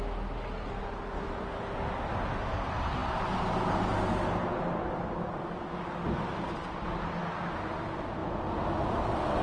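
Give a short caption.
Road noise while cycling: a steady rush of wind on the action camera's microphone, under the hum of a motor vehicle's engine.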